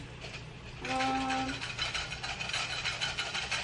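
Water bubbling in a pot on the stove: a crackling hiss that thickens about a second in, over a steady low hum.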